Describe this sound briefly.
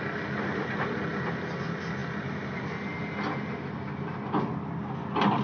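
Diesel engine of a 450D LC tracked excavator running steadily while the machine digs with its bucket.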